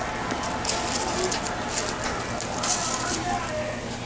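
Thin plastic bag rustling in short, irregular crackles as kittens wrestle on and against it.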